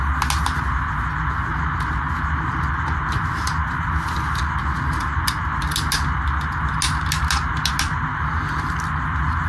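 Scattered sharp plastic clicks and snaps as the parts of a large Bakugan Dragonoid toy figure are worked by hand, over a steady low hiss. The figure is being moved manually because its battery-powered opening does not run, which the owner puts down to dead batteries.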